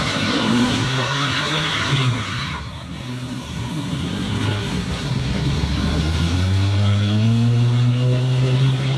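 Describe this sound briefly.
Modified cars pulling away one after another: engines revving up through the gears, their pitch climbing and dropping at each shift, over the hiss of tyres on a wet road. Among them are a Nissan Skyline R34, a Subaru Impreza and a Mitsubishi Lancer Evolution.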